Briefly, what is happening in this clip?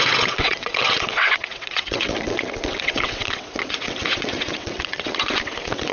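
Footfalls and the rustle and crackle of dry grass and stems as someone moves quickly through dead undergrowth, the stems brushing against the camera, in a run of irregular knocks and rustling bursts.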